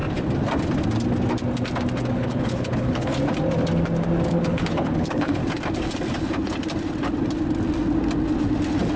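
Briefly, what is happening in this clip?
Wind-driven rain beating on a moving car, heard from inside the cabin as a loud steady noise full of fine crackles, over engine and road noise with a low hum that shifts pitch a few times.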